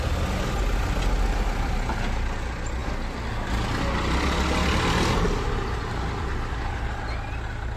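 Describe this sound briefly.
Diesel engines of a tractor and a backhoe loader running.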